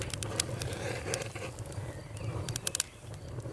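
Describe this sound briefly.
Wood logs burning in a fireplace: irregular sharp crackles and pops over a steady low rumble of the flames.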